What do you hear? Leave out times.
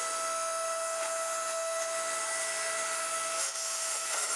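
Motor of a homemade shoe-crushing press running with a steady whine as the V-shaped ram works on a sandal.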